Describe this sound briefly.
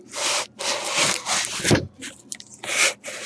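A cardboard shipping case being turned, tipped and slid on a tabletop: irregular rubbing and scraping of cardboard.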